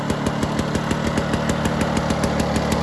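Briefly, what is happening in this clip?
Victa Commando two-stroke lawnmower engine running steadily, with a fast, even firing pulse.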